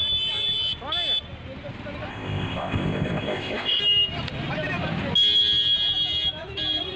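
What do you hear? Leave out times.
Men's voices arguing in a busy street over traffic noise.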